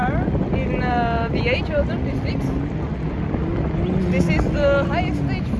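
A vehicle engine running in the background, its pitch rising and easing off slowly in the second half, under a steady low rumble of wind on the microphone.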